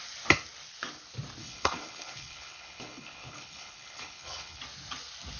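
A steel spoon stirring an onion-tomato masala frying in a pan, with a steady sizzle. The spoon clacks sharply against the pan a few times, loudest about half a second and one and a half seconds in.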